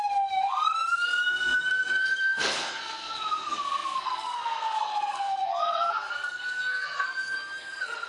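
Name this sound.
police siren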